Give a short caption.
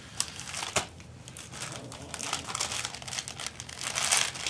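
Paper gift wrap being torn and crumpled by hand as a present is unwrapped.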